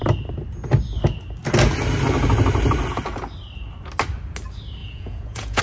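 Cordless drill/driver backing out a door-panel screw: a click about two seconds in, then the drill runs for about a second and a half, with scattered clicks and knocks from handling the tool before and after.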